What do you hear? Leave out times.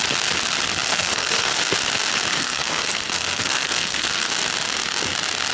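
Ground fountain firework spraying sparks: a loud, steady hiss with dense, fast crackling throughout.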